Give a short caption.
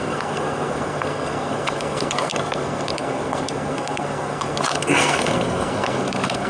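Steady road noise inside a moving car.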